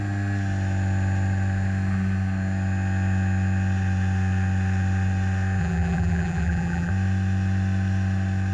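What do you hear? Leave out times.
Electric motor and propeller of a HobbyZone Super Cub LP RC plane in flight, recorded on board: a loud, steady hum-like whine whose pitch steps a little up and down a few times as the throttle is changed.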